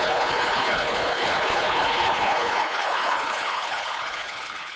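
Electric jigsaw sawing through a hardwood board: the motor and blade start abruptly and run steadily, then fade over the last two seconds and stop shortly before the end.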